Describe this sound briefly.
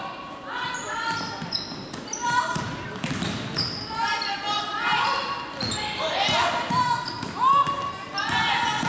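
Basketball game in a large gymnasium: a ball bouncing on the hardwood floor amid the calls and chatter of players and spectators, all echoing in the hall.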